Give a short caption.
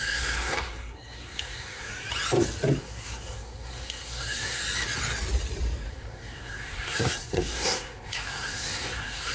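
Losi Micro-B micro RC buggy's electric motor and gears whining, the pitch rising and falling as it speeds up and slows down on a wooden deck.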